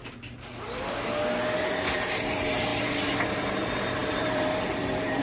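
Upright vacuum cleaner starting up about half a second in, its motor pitch rising as it spins up, then running steadily as it is pushed over carpet.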